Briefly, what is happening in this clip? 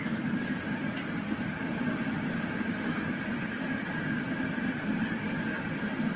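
Steady roar of a commercial wok range's gas burner running at full flame under a wok.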